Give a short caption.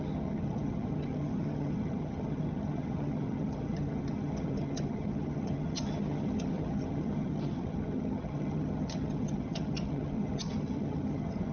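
A steady low drone throughout, with scattered short metallic clicks as a steel pick scrapes in a threaded radiator bolt hole and works a coil of thread insert loose.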